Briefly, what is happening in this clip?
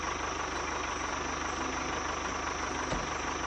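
Tractor engine running steadily at idle.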